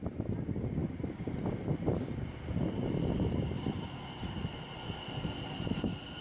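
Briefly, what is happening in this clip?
A Greater Anglia electric multiple-unit passenger train approaching and running past close by, a heavy rumble of wheels on rail with scattered clicks.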